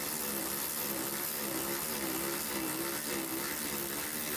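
Cordless electric ratchet running steadily, spinning out the bolt that holds the rear jounce bumper through a 10 mm socket and extension. Its motor whine wavers slightly in pitch.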